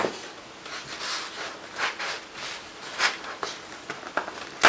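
Hands handling an LED tracing light pad and the loose paper beside it: faint, scattered rustling, then one sharp knock near the end.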